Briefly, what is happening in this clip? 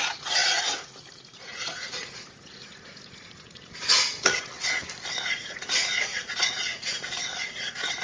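Slotted steel spoon stirring and scraping a bubbling, sizzling sweet mixture in a steel pan, with metal clinks against the pan's sides.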